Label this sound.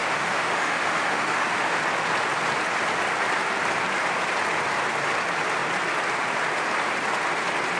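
audience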